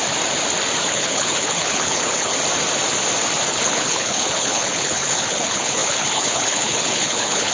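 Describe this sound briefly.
Shallow mountain stream flowing steadily over rocks and small cascades.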